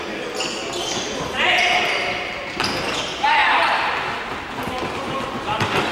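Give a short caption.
Futsal ball being kicked and bouncing on a sports hall floor, repeated sharp thuds that echo in the hall, mixed with shouts from players and spectators throughout.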